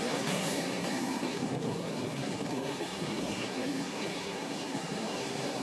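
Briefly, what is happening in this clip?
Deccan Express coaches running through a railway tunnel: a loud, steady rumble of wheels on rail with clickety-clack, echoing off the tunnel walls.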